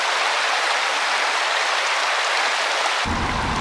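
Water running in a shallow gravel-bed stream, a steady hiss. A low rumble joins near the end.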